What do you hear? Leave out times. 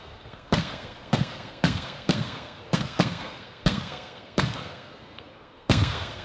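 Aerial firework shells bursting one after another in a series of loud bangs, each trailing off in an echo.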